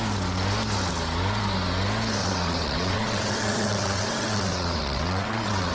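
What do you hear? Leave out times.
Grass trimmer running and cutting. The motor's pitch dips and recovers again and again as the head is swept through grass and weeds, with the hiss of the cutting line.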